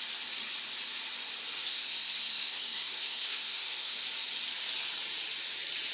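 Hot oil sizzling steadily as a flour-coated Bombay duck (bombil) fillet deep-fries in a kadai.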